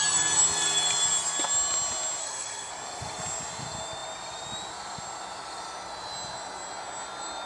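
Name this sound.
model airplane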